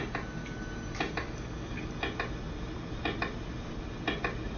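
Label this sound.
RF meter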